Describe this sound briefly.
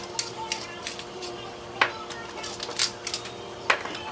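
Scattered light clicks and knocks of seasoning containers being handled over fish fillets.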